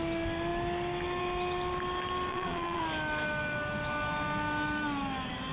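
Electric motor and propeller of a radio-controlled model airplane whining in flight, a faint steady tone that drops in pitch about two and a half seconds in, dips again near the end and briefly rises before falling away.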